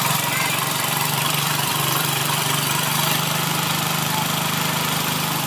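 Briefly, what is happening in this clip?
Hero Glamour 125's single-cylinder four-stroke engine running steadily at a fast idle.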